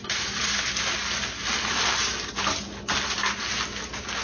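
Aluminium foil crinkling and crumpling as it is folded by hand into a tight packet, in spells broken by short pauses.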